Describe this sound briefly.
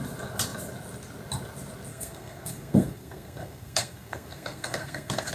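Near-quiet room with faint, irregular clicks and ticks.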